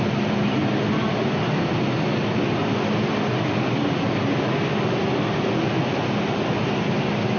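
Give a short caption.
MTR Tsuen Wan Line M-Train running: a steady hiss and rumble.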